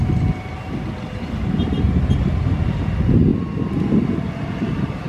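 Boeing 737's jet engines heard as a low rumble that swells and fades unevenly, with faint thin whining tones above it.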